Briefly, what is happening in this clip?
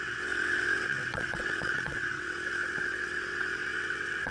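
Honda XR70's small four-stroke single-cylinder engine running under way.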